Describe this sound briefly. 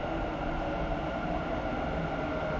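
Bangalore Namma Metro green-line train running: a steady rumble under a steady whine in several pitches.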